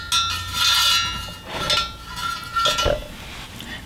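Aluminium tent pegs knocking and scraping through the holes of a thin stainless steel utensil-strainer hobo stove. The steel can rings for over a second after a sharp knock early on, with softer clinks later and a short knock near the three-second mark.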